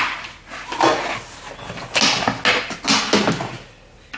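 A series of about six knocks and bumps from objects being handled and moved on a kitchen countertop, the louder ones near the start, around a second in, and in a cluster just past the middle.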